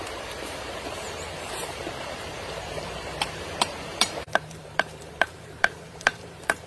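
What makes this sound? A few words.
knife chopping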